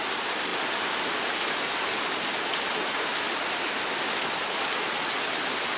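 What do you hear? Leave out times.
Heavy tropical rain pouring onto paved ground, a dense, even hiss that holds steady throughout.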